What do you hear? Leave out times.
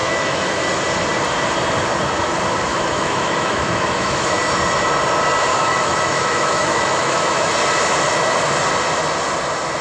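Jet airliner turbofan engines.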